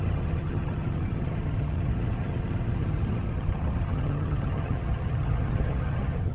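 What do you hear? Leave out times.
Heavy-equipment diesel engine running steadily.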